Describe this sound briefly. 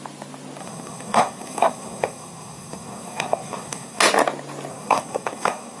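Irregular plastic clicks and taps as a black plastic grille is pushed and twisted against the open end of a white PVC pipe, not yet seating. The clicks come in small clusters.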